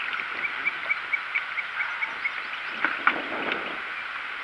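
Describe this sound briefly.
Water splashing and slapping around a small fishing boat as a hooked channel catfish thrashes near the surface.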